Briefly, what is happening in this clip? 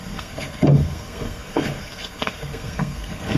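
Scattered light knocks and clicks of hands working on a pedal crank assembly (bearings, crank arm and bolt) mounted in a fiberglass boat hull.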